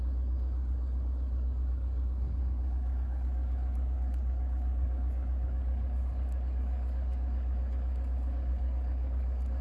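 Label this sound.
excavator engine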